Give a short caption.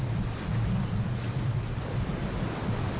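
Whitewater rushing around a rowed raft running a rapid, a steady loud roar of water with wind buffeting the microphone.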